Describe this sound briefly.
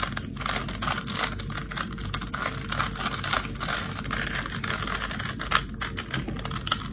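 3x3 Rubik's Cube being solved by hand, its plastic layers clicking and clacking in quick, uneven runs as they are turned, with a couple of brief pauses.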